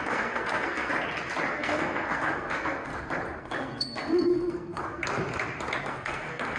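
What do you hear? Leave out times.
Table tennis ball clicking off bats and table in quick succession during rallies, with voices in the background.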